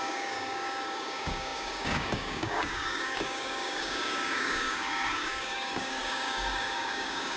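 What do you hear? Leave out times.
Kärcher battery window vacuum running with a steady motor whine and hiss as its squeegee wipes condensation off the inside of a windscreen.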